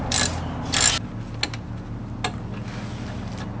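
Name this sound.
ratchet wrench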